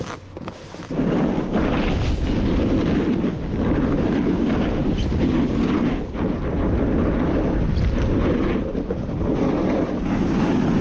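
Wind rushing over the camera microphone, mixed with a snowboard scraping across packed snow as it rides downhill. It starts suddenly about half a second in and swells and eases every second or so.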